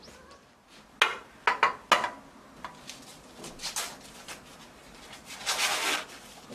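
Husks being torn and peeled off fresh ears of supersweet corn: a few sharp crackling rips about half a second in, then longer rustling tears near the end. Faint bird chirps are heard in the first moment.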